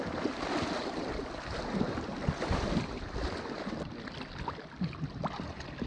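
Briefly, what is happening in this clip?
Water sloshing and splashing as people wade through shallow floodwater, in an uneven run of soft strokes.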